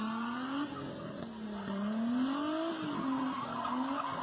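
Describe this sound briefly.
BMW E30 drift car's engine revving up and down over and over as it slides, with tyre squeal.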